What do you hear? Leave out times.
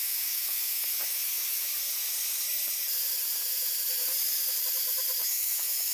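Electric angle grinder with a sanding disc running and grinding rust off a steel hatchet head: a steady motor whine under a hissing grind.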